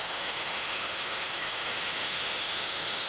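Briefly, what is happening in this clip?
Handheld hair dryer switching on abruptly and blowing at a steady level, a strong high-pitched hiss of air.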